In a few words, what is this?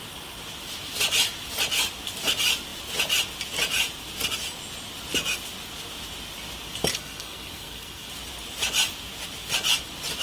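kitchen utensils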